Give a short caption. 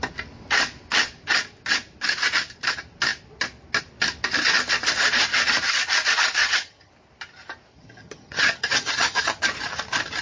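Steel hand trowel scraping over wet cement mix in quick, repeated strokes. The strokes come in several bursts with short pauses between them, some bursts a rapid run of scrapes.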